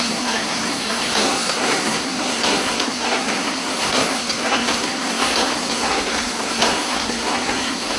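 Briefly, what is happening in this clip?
Craft Inc automatic easel hinge machine running through its repeating cycle.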